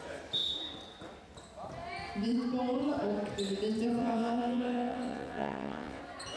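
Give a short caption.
A basketball bouncing on a sports hall floor during a youth game, with young voices calling out.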